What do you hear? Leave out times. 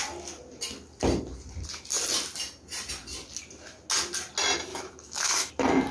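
Crisp hollow fried panipuri shells cracking and crunching as they are broken open and eaten, in an irregular string of sharp cracks.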